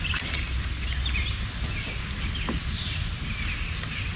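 Birds chirping faintly and intermittently over a low steady outdoor rumble, with one sharp click or knock about half a second in.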